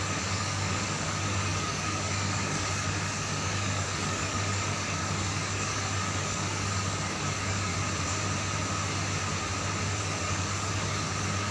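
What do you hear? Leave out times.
Steady mechanical hum with a constant low tone and a fainter high tone over an even hiss.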